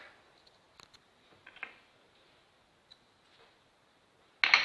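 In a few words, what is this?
dishes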